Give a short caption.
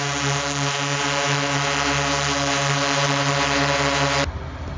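Multirotor drone's propellers humming loudly at a steady pitch.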